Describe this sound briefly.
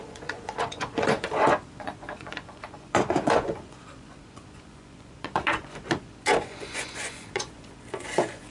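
Big Shot die-cutting machine being hand-cranked, its clear cutting plates and magnetic platform passing through the rollers with irregular clicks and knocks.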